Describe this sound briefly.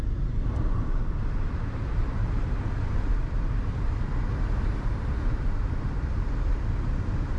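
Steady low road rumble of a car driving, heard from inside the cabin.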